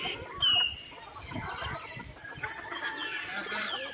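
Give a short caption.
Chicken clucking among the scattered calls of a mixed flock of farmyard fowl and pigeons.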